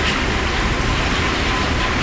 Sound effects > Natural elements and explosions
Outside Rain 2
Falling rain and gutter dripping sounds from inside house.
Gutterdrips, Interior, Rain